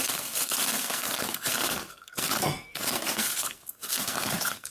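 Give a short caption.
Packaging being crumpled and torn open around a cushion.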